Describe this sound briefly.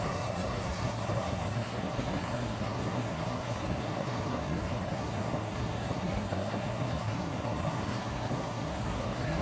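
JR West 223 series electric train running at speed, heard from inside the front car.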